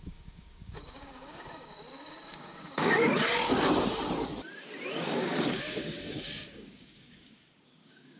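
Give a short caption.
Traxxas X-Maxx electric RC monster truck driven in repeated bursts of throttle over wet, muddy ground: its brushless motor whines up and down in pitch with each run, over a rush of tyre and drivetrain noise. About five runs.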